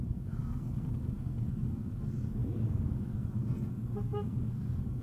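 Motorcycle engine running at low speed with a steady low rumble, and a vehicle horn giving two short toots about four seconds in.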